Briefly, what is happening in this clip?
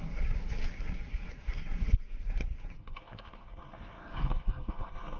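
Downhill mountain bike ridden fast over a rough dirt trail: a steady rumble of wind on the action camera's microphone and tyres on loose dirt, with the bike rattling and knocking sharply over bumps now and then.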